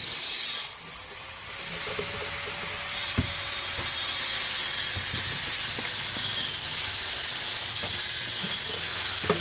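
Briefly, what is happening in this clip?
Fuel poured from a plastic jerrycan through a cut-off plastic bottle used as a funnel into a tractor's fuel tank.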